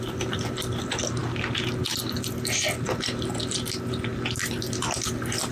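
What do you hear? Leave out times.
Close-miked chewing of spicy chicken liver and gizzard curry with rice: wet mouth sounds with many small irregular clicks and smacks.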